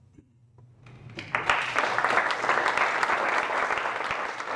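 Audience applauding. The applause starts about a second in after a brief quiet, then goes on steadily as dense, rapid clapping.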